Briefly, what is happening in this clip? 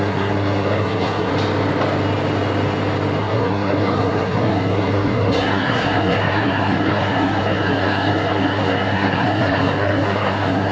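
Steady low mechanical hum of running machinery.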